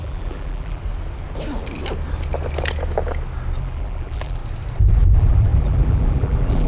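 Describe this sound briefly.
Handling noise from an action camera being moved and set up by hand: knocks and clicks with low rumbling on the microphone, over shallow river water being stirred.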